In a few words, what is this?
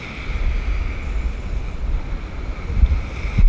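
waves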